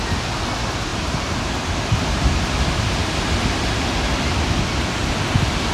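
Steady rush of sea surf breaking on a sandy beach, mixed with wind noise on the microphone.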